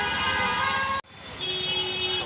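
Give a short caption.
Vehicle horns honking in road traffic over a steady rumble of traffic and wind.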